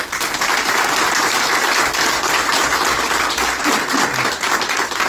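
Audience applauding steadily, many hands clapping at once, tapering off near the end.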